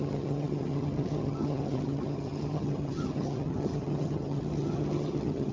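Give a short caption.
Passenger train running at speed, heard from on board: a steady, even rumble of the wheels on the rails.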